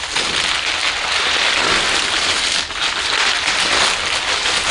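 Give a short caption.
Bubble wrap and packing material crinkling and rustling in a cardboard box as it is unpacked by hand.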